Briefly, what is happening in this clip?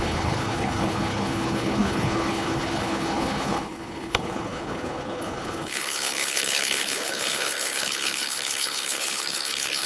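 Milling machine running with a form cutter milling gear teeth into an SKD61 steel shaft: steady machine running with the grinding chatter of the cut. The sound changes abruptly several times.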